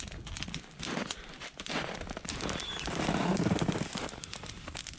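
Campfire of dry branches and twigs burning, crackling with irregular sharp snaps, with a low muffled swell about three seconds in.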